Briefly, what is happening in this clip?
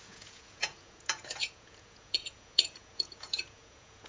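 Metal fork clinking and scraping against a china plate of rice and stew.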